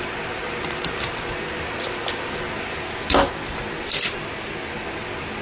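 Razor knife cutting the nylon binding cord leads, giving a few light clicks, then a sharp click about three and a half seconds in, the loudest sound, and a quick double click a little later.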